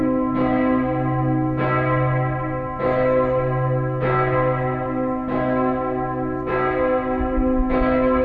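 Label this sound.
church bell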